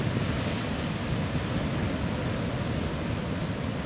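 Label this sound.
wind and surf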